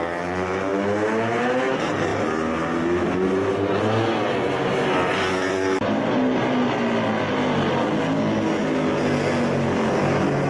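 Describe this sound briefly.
Engines of several classic racing motorcycles at speed, passing one after another.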